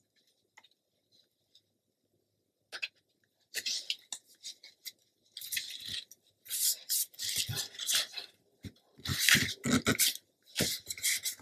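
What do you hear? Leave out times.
Paper handling: a patterned paper pocket liner is slid into a cardstock pocket and pressed and smoothed down by hand, giving short, irregular rustling and rubbing.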